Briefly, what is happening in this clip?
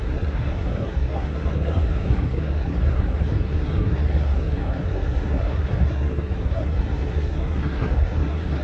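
Strong coastal wind blowing across the microphone as a steady low rumble.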